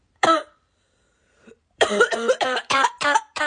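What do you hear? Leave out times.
Short, harsh coughs in clusters: a single one.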